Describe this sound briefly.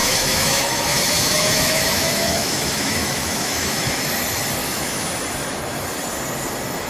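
Electric passenger train running on the rails with a steady rumble.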